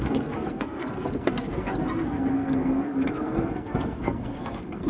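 A vehicle's engine and rattling cab heard from inside while driving, with many small clicks and knocks, a hum in the middle and one sharp knock near the end.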